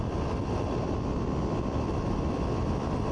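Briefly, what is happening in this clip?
Pit bike engine running at speed, almost buried under heavy wind rumble on a helmet-mounted camera.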